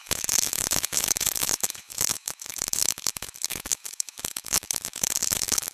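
Glass and plastic foundation bottles clicking and clinking against each other and the drawer as they are picked up and set down in rows: a quick, uneven run of small knocks.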